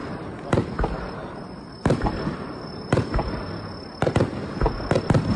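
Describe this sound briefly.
Fireworks barrage.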